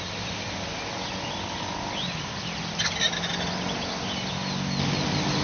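Eastern wild turkey gobbler gobbling once, a short rattling call about halfway through. Songbirds chirp in the background, and a low steady hum builds toward the end.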